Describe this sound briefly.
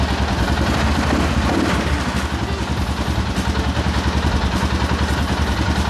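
2007 Arctic Cat 650 H1 ATV's single-cylinder engine idling steadily.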